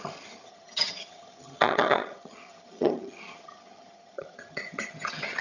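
A crown cap is pried off a glass beer bottle with a bottle opener, opening with a sharp click, followed by a few glass-and-metal clinks and knocks as the bottle and opener are handled. Near the end the stout starts pouring into a glass.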